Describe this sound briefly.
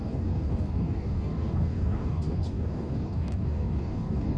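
Cabin noise aboard an Airbus A380-842 rolling along the runway: a steady, loud low rumble from its Rolls-Royce Trent 900 engines and the airframe, holding level without building up.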